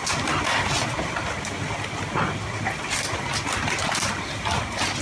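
Scattered knocks, scuffs and rustles of a dog-and-horse tug-of-war over a cloth toy: a German shepherd yanking and rearing against a wooden stall door while the horse holds the other end. The loudest knock comes about half a second in.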